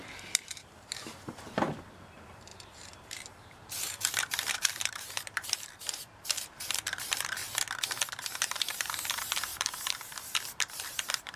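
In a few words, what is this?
spray can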